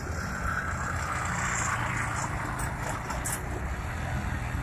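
Motorcycle engine running steadily as it tows a wheeled steer roping dummy on a rope across a sand arena.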